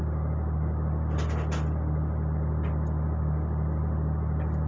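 Ship's engine machinery running with a steady low drone, with a brief rustle about one and a half seconds in.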